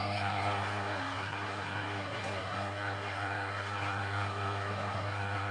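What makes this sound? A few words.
CNC router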